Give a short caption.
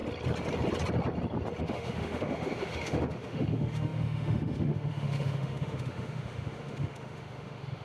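Motorcycle ride along a highway: wind buffeting the microphone and road noise.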